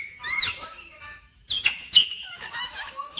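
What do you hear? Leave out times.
Indian ringneck parakeet calling.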